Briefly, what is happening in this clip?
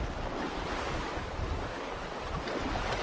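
Kanarra Creek's fast, churning water running steadily, with wind buffeting the microphone in uneven low rumbles.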